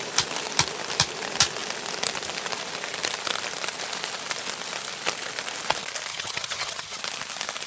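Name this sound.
rain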